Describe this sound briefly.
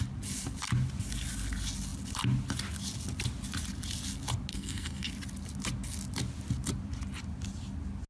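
Slime being handled, with sticky clicks and pops over a low hum.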